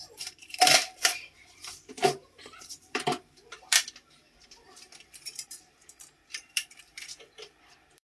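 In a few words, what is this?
kitchen utensils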